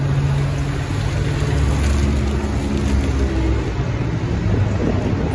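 Road traffic resuming at a railroad crossing: an SUV pulls past close by and drives over the tracks, with its engine hum and tyre noise swelling in the middle. A pickup truck follows toward the end.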